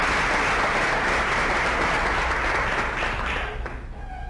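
Audience applauding, steady and then dying away about three and a half seconds in.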